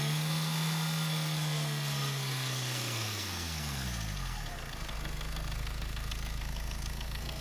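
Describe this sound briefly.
Tata Vista's Quadrajet diesel engine idling, heard from the open engine bay.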